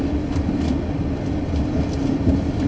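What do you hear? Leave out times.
Adelaide suburban diesel railcar running at speed, a steady rumble of engine and wheels on rail heard from inside the cab.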